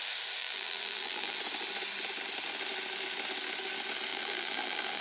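Electric grinder fitted with a chainsaw bar-and-chain attachment, running at steady speed while sawing through a piece of wood.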